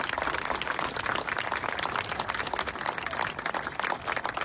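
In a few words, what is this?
crowd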